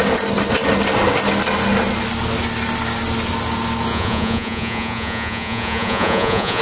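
Belt-driven polishing wheel running with a steady motor hum while a sheet-metal motorcycle mudguard is pressed against it, metal rubbing on the spinning wheel.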